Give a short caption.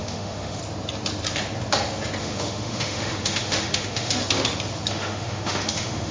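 Scattered keyboard typing clicks over a steady room hum.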